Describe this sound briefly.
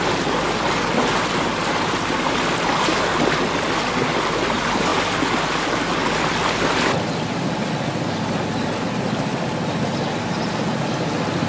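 Small sailing yacht motoring along.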